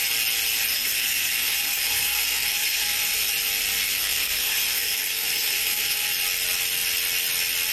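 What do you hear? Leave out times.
Novatec D042SB rear hub's three-pawl freehub ratcheting as the rear wheel coasts after a spin. The clicks run together into a steady buzz that slowly drops in pitch as the wheel slows. The hub has about 400 km of use.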